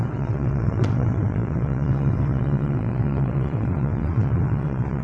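Steady in-cabin drone of a Hyundai Grand i10 Nios cruising at about 49 km/h, the hum of its freshly rebuilt petrol engine mixed with road noise. A single short click comes about a second in.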